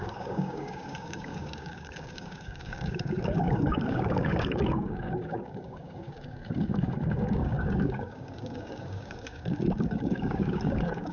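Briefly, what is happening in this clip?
Scuba diver breathing through a regulator underwater.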